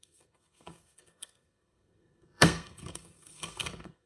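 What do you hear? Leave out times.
Plastic 4K Blu-ray case handled on a table.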